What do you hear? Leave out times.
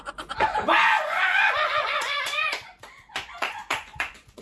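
Several people laughing hard.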